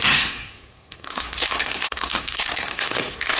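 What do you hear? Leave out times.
Slime and its packaging handled by hand: a small plastic slime tub opened, a plastic piping bag snipped with scissors, and white slime squeezed and kneaded. This gives runs of small clicks and crackles.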